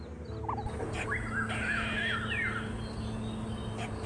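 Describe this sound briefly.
High chirping calls.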